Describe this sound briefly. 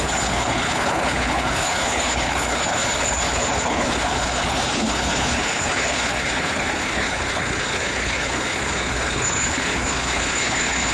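A heavy diesel engine runs steadily at low revs.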